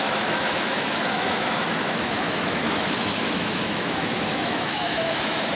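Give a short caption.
Water bottling line running: a steady rushing machine noise from conveyors and bottling machinery moving filled plastic water bottles.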